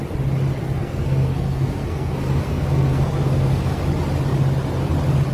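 Motorboat engine running steadily under way, a low even hum with water and wind noise over it, and a brief knock shortly after the start.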